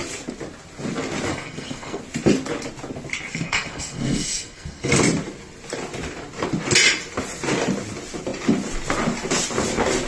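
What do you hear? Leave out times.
A deflated inflatable stand-up paddle board's PVC skin and its nylon carry bag being folded, rubbed and stuffed together, with irregular rustling and scraping and a few sharp knocks.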